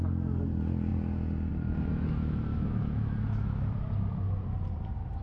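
Traffic on a city road: a motor vehicle's engine running close by, loudest at the start and fading as it moves away. A faint pitched tone comes in near the end.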